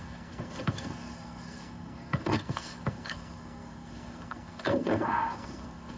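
Scattered knocks and clicks of a boat's plastic log through-hull fitting and its blanking plug being handled, over a faint steady hum. The loudest knock comes a little past halfway, and a quick run of clicks comes near the end.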